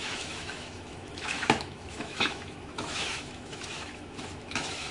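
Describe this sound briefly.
Hand squishing and kneading chicken pieces in a thick, wet marinade in an aluminium pot, with irregular squelching and a few sharp knocks against the pot.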